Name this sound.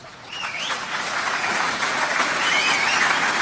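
crowd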